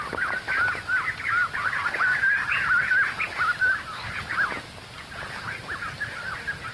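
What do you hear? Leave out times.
Bird calls.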